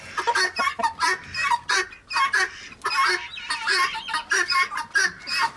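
Chickens clucking behind the coop wire: a steady run of short calls, about two or three a second.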